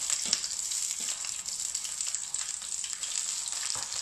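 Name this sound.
frying onions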